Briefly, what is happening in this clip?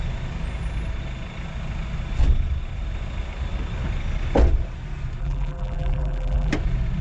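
Delivery van's engine and road noise heard from inside the cabin, a steady low rumble, with a few sharp knocks.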